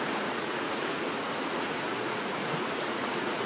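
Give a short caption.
Shallow river water flowing steadily over a stony bed.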